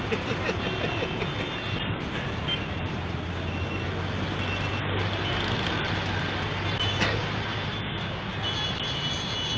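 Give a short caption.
Steady road traffic noise: vehicle and motorcycle engines running.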